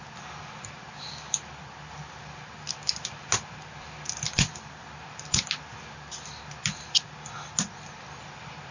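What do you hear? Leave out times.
Plastic building bricks handled and pressed together by hand.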